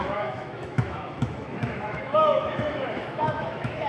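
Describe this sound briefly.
Basketball thudding on a gym's hardwood floor and hoop during free throws, the hits echoing around the hall.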